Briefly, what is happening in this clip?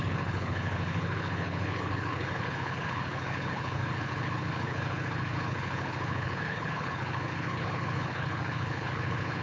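Honda Shadow Aero 750's liquid-cooled V-twin engine running at a steady idle.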